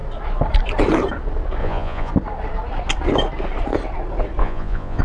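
A person slurping noodles from a bowl of spicy soup with chopsticks: several wet slurps a second or two apart, with small wet clicks of mouth and chopsticks between them.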